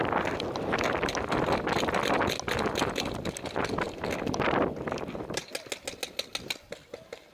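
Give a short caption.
Paintball markers firing in rapid strings of sharp pops, several bursts with short gaps between them.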